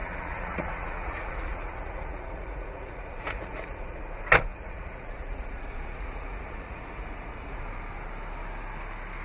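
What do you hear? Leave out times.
Steady background noise of an outdoor lot.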